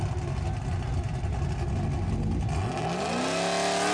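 Street drag race launch: engines rumbling heavily and unevenly at the line, then about three seconds in a car launches and accelerates hard, its engine pitch climbing quickly and levelling off as it pulls away.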